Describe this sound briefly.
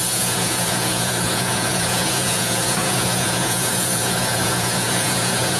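Compressed-air paint spray gun hissing in repeated passes as paint is sprayed onto a car's front bumper, over the steady hum of the paint booth's machinery.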